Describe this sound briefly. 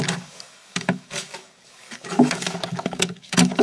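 Trading cards and their holders being rummaged through and handled close to the microphone.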